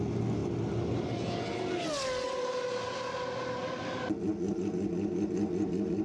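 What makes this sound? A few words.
race car engine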